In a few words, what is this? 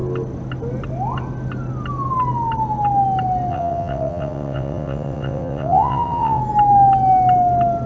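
sound effects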